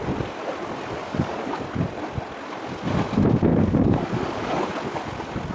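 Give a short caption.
Wind buffeting the microphone outdoors, an uneven rushing noise with low rumbling gusts.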